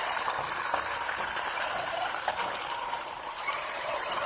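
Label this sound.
stream water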